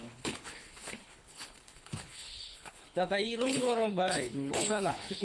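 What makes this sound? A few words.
voice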